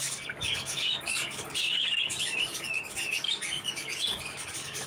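Budgerigars chattering: a continuous stream of quick, high chirps and squeaks.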